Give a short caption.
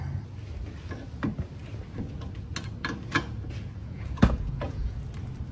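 Irregular metallic clicks and taps of hand tools against a car's rear brake caliper during reassembly, over a low hum in the background.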